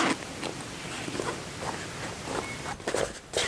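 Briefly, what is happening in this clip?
Zipper on a canvas bell tent's side-window flap pulled open in two long zip strokes.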